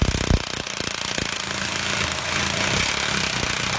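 Reciprocating saw cutting through the copper return bends of an air-conditioning coil, outside the tube sheet. The blade chatters and knocks hard for about the first half second, then cuts steadily.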